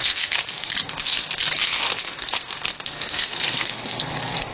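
Foil wrapper of a 2010 Topps Series 1 baseball card pack crinkling and tearing as it is opened by hand, a quick run of crackles that dies away near the end.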